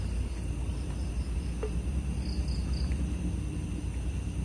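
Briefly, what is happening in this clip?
Night insect chorus, crickets trilling in steady high tones.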